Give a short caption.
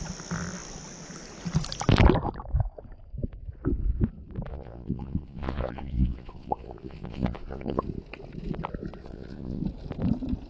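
Steady rushing wind and water noise on a kayak-mounted action camera's microphone.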